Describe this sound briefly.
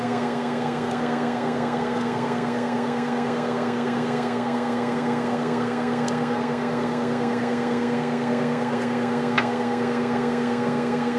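Steady, constant-pitched machine hum.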